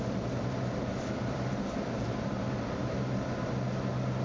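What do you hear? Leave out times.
Keihan electric train heard from inside the front car, running steadily: continuous wheel-and-rail noise over a low motor hum.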